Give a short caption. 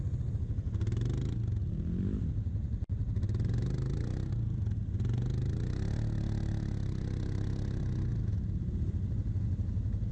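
Quad bike (ATV) engines running, revving now and then.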